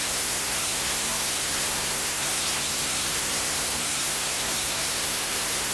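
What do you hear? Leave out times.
TV-static white noise: a steady, even hiss with no breaks or changes, brightest in the treble.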